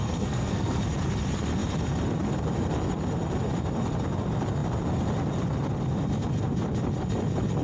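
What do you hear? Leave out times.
Helicopter in flight, heard close up from a camera mounted on its outside: steady rotor and engine noise with a thin high whine over it, never letting up.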